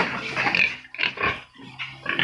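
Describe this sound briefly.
Several pigs grunting in short, irregular bursts.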